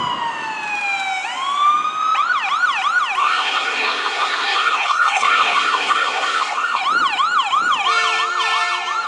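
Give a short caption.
Emergency vehicle sirens on a responding convoy.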